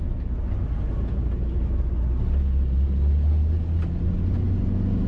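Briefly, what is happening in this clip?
Ford 302 V8 with Shelby GT350-style side-exit exhaust, heard from inside the cabin: pulling hard under acceleration with its note rising.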